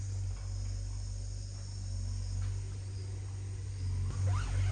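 Autumn crickets chirping in a steady high chorus, over a steady low rumble, with a few light rustles near the end.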